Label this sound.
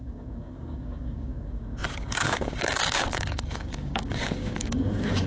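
handling noise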